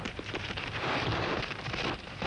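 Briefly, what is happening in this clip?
Irregular gritty crackling and scraping in uneven surges: a dung beetle's dung ball rolling and being shoved over dry, sandy soil.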